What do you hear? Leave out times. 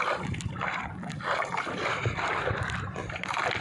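Sea water sloshing and splashing against the hull of a small outrigger boat, with scattered sharp clicks and knocks.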